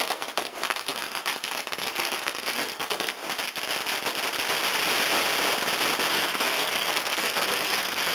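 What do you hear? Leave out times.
A large firework going off at ground level.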